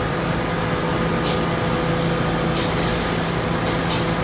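New York City subway train standing at the platform with its doors open: a steady hum with a few held tones, and short hisses about every second and a half.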